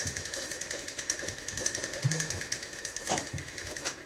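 Jaxon Saltuna 550 spinning sea reel being cranked to wind line onto the spool: a rapid, even ticking from the turning reel.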